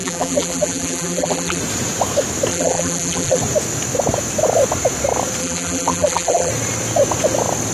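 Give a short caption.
Wild turkeys calling: short notes repeated in irregular clusters throughout. A steady high-pitched insect drone runs underneath.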